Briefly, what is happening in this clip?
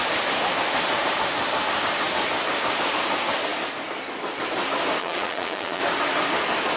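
Steady rushing noise of a moving steam train heard from alongside the locomotive, with no clear exhaust beat.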